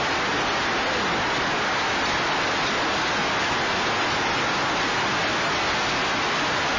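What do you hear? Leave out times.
Heavy hail and rain pelting a paved street, a loud, dense, steady hiss.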